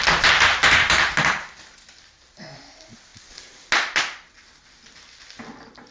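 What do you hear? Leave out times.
Bubble wrap popping under a small child's running feet.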